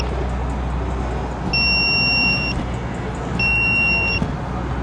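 Grounding tester beeping: a steady high beep about a second long, repeating about every two seconds. The beeping signals that the body is grounded through the conductive sole of the grounding boot.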